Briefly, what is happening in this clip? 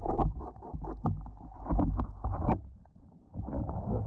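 Muffled underwater rushing and gurgling of water against a camera as a free diver swims over a reef.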